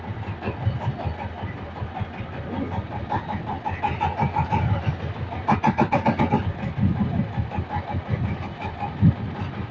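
Fishing boat's engine running steadily, with a stretch of quick rhythmic chugging about midway through.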